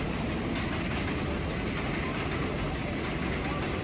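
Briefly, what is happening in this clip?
An 11-car Flushing Line (7) subway train running past on the elevated tracks.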